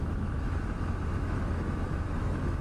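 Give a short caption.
Bajaj Pulsar NS160 motorcycle riding at a steady cruise, its engine drone mixed with heavy wind rushing over the microphone.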